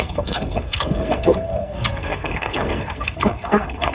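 An animal drinking fast from a water bucket: quick, irregular slurps and laps of water.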